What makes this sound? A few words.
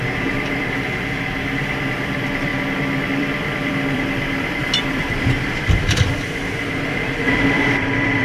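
tractor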